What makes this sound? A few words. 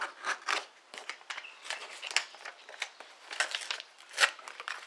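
paper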